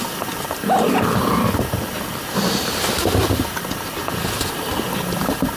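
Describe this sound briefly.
Cats playing and tussling on a rug.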